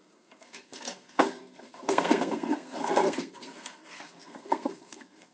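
Hands handling a CRT television's circuit board, wiring and plastic connector: scattered clicks and knocks, with a longer clattering rattle about one and a half seconds in.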